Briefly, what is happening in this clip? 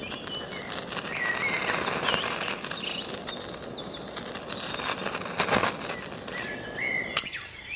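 Songbirds chirping and singing over a crackling, hissing noise.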